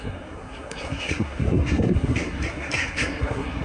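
Birds calling over a low, gusting rumble that rises and falls and is loudest about two seconds in.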